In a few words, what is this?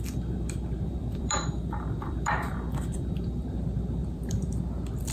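chopsticks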